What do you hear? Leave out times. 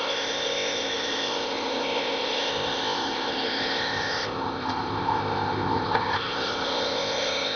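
An 8-inch Delta jointer with a Byrd segmented cutterhead runs with a steady hum while it planes maple boards fed by hand.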